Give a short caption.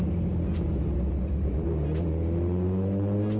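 Kawasaki ZX-14R's inline-four engine cruising steadily at low revs.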